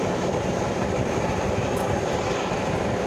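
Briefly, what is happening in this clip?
A passenger train rolling out of a station and running over the track and points, a steady rumble of wheels on rails heard from an open carriage window, with a few faint clicks.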